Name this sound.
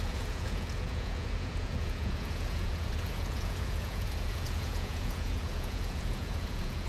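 wind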